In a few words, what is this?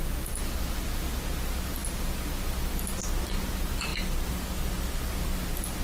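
computer mouse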